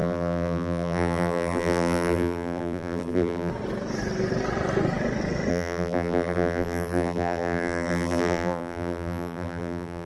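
Shifter go-kart's small engine running as the kart drives along, with road noise. It becomes somewhat quieter for the last two seconds or so.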